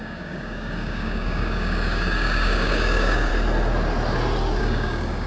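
Motor-vehicle engine and road noise while riding a scooter. It swells to a peak around the middle and eases off towards the end.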